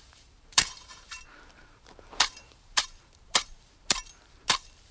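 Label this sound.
machete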